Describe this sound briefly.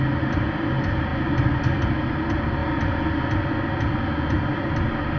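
Steady low road rumble and engine drone inside a Porsche Cayenne S cruising on a snow-covered highway.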